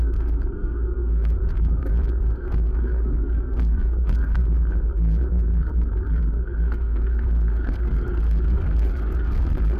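Wind buffeting and rolling noise on a camera mounted on a moving bicycle: a loud, steady low rumble with frequent small clicks and rattles.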